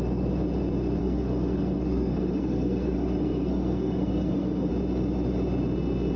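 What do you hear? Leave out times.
Steady engine noise of an airplane in flight, heard inside the passenger cabin: an even low drone with a few faint, steady high whining tones above it.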